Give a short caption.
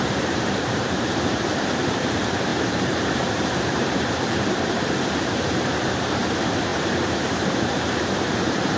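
Mountain stream and small waterfall rushing steadily over rocks, water tumbling and splashing between boulders.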